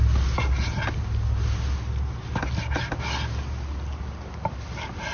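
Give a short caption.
Kitchen knife slicing through raw lamb heart and knocking on a wooden cutting board.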